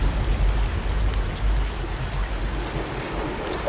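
Small campfire burning, with a few sharp crackles scattered over a steady low rumble.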